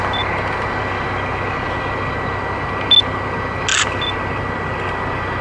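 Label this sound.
camera shutter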